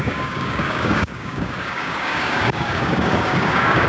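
Wind buffeting the camcorder microphone, a loud, uneven low rumble with a faint outdoor noise above it.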